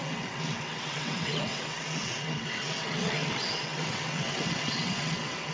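Electric 1/10-scale 4x4 off-road RC buggies running on the track: a thin motor and gear whine over a steady hiss.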